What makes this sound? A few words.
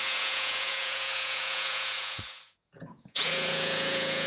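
drill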